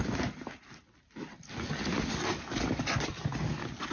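A fabric shoulder bag being handled and turned over: irregular rustling of the bag's fabric with small clicks and knocks as a zip is worked, starting about a second in after a brief pause.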